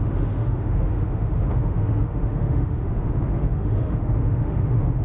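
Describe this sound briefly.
Steady low drone of engine and road noise inside the cabin of a 2009 Volkswagen Touareg TDI, with its 3.0-litre V6 diesel, cruising at 65 mph at about 2,000 rpm. It is climbing a mountain grade while towing a trailer.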